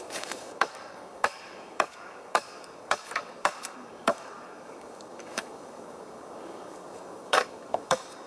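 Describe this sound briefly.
Hatchet chopping into a wooden pole.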